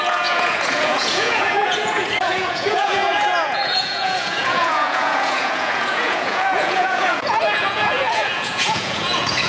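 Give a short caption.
Live basketball game sound in a large gym: the ball bouncing on the hardwood court, sneakers squeaking and players' voices calling out.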